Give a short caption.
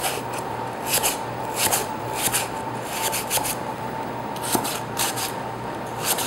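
Offset spatula scraping along the inside walls of a metal loaf pan in a string of short, irregular strokes, loosening a baked pound cake from the pan. Faint.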